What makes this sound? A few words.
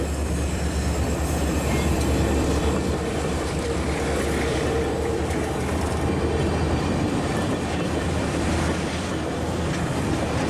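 passenger train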